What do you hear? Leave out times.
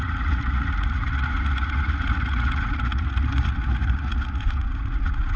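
Onboard sound of a radio-controlled buggy driving on asphalt. A steady motor whine climbs in pitch several times as the car speeds up, over a heavy rumble of tyres and road vibration.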